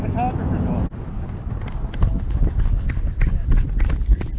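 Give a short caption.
A GoPro worn by a running dog.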